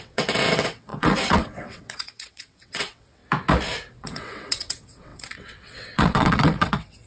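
Irregular plastic clicks and rattles of Beyblade Burst tops and their parts being handled between battles, with a longer patch of clattering near the end.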